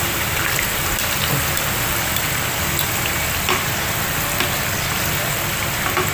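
Samosas deep-frying in hot oil: a steady sizzle with scattered sharp pops and clicks, the pastry still pale in the early part of frying.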